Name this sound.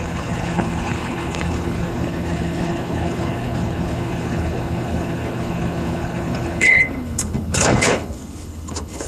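microwave oven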